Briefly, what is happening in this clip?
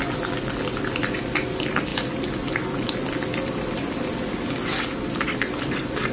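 A cat licking and chewing a wedge of watermelon close up: a run of irregular wet smacks and clicks.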